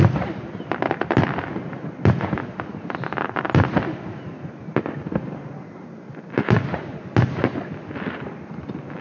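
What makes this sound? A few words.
fireworks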